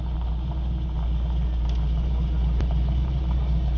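V8 engine of a Chevrolet Corvette C1 running at low speed as the car creeps forward: a deep steady rumble with a fast pulsing beat. One sharp click about three seconds in.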